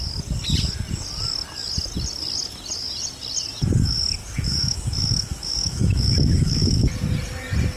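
Dawn countryside ambience: an insect chirping, a high note at one pitch repeated evenly about two to three times a second, which stops about six and a half seconds in, over an uneven low rumble.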